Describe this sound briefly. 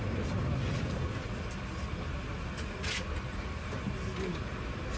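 Boeing 777-300ER cabin ambience.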